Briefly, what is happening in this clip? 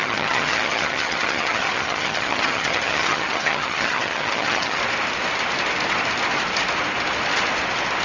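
Steady rain pattering on a skylight, a dense, even patter of drops that does not let up.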